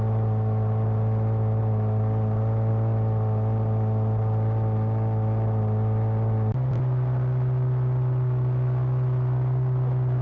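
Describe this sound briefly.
Small wooden fishing boat's inboard engine running steadily under way, a loud low drone.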